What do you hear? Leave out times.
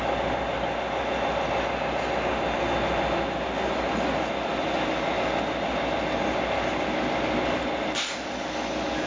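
Class 66 diesel-electric locomotive.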